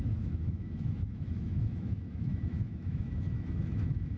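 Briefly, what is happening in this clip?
Boeing 737-800's CFM56-7B turbofan engines spooling up to take-off thrust, heard inside the cabin over the wing.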